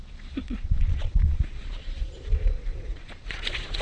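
Footsteps of a person walking on a gravel path, with dull thumps loudest about one and one-and-a-half seconds in. A short faint call sounds just before the first thump.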